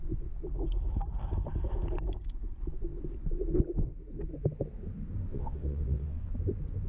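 Underwater sound of moving water: a low, muffled rumble full of small clicks and crackles, with a brief hissing swirl about half a second in.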